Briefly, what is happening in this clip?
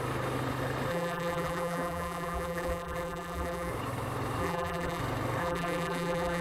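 ATV engine running steadily as the quad rides along a dirt trail, heard from the machine itself.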